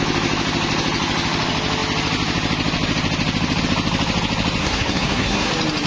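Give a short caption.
Grass chopper driven by a single-cylinder Jiang Dong diesel engine, running hard as grass stalks are fed in and chopped, with a loud, steady clatter.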